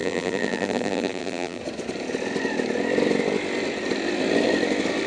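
Dirt bike engine running at low speed, the revs rising and falling as the throttle opens and eases through mud, heard close up from the rider's own bike.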